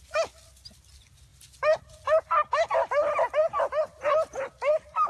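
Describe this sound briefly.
A pack of rabbit hounds baying hard on a rabbit's trail, many dogs calling in rapid, overlapping cries.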